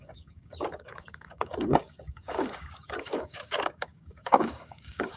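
Bamboo footbridge poles creaking and knocking under someone walking on them, one short creak or knock with each step, about every two-thirds of a second, starting about half a second in.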